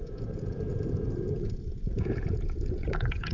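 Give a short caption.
Sea water sloshing and gurgling around the camera, a steady low rumble broken by many sharp clicks and knocks.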